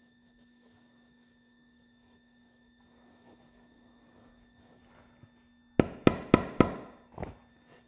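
Hammer blows on a metal hole punch driving through boat-top canvas onto a wooden block: four quick, sharp, ringing strikes about five and a half seconds in, then a lighter fifth. The extra blows finish cutting a snap hole that the earlier strikes had not fully cut through.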